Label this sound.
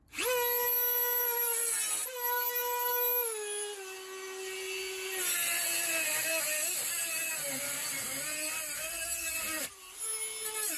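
rotary tool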